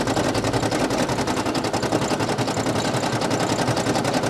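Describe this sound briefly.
Brother PE800 embroidery machine starting back up and stitching.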